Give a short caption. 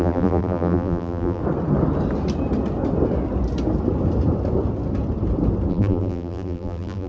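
A long roll of thunder.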